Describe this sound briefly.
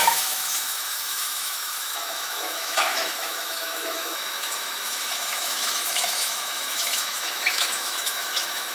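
Chopped vegetables sizzling gently in olive oil in a pot as they sweat without browning.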